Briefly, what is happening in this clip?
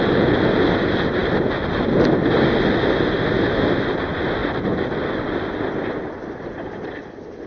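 Wind rushing over an action camera's microphone.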